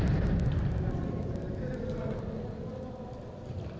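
Large indoor five-a-side football hall: the rumbling tail of a loud hit dies away over the first second, leaving a low, steady hall rumble with faint distant voices of players.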